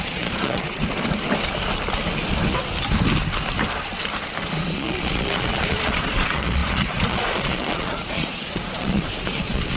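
Mountain bike rolling fast down a dirt trail: steady tyre and rushing noise, with scattered sharp clicks and knocks from the bike over bumps.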